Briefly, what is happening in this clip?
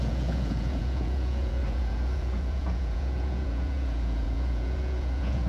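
Hitachi ZX110MF crawler excavator's diesel engine running steadily as the machine travels on its tracks.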